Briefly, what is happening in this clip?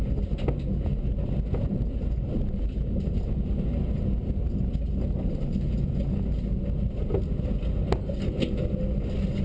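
Dacia Duster rally car driven at speed, heard from inside the stripped, caged cabin: a steady, loud drone of engine and road noise, with scattered knocks and rattles throughout.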